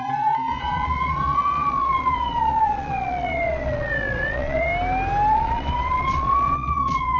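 Fire truck siren wailing in slow, smooth sweeps, rising for about two and a half seconds and falling for about two and a half seconds, over a low rumble.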